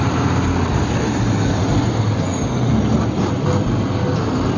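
Large truck engine running steadily, loud and even throughout.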